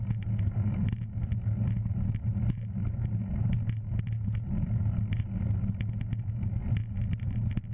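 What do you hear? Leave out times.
A vehicle's engine running steadily while under way: a continuous low drone with some noise above it.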